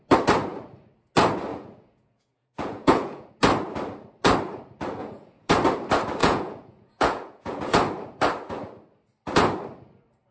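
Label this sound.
rifle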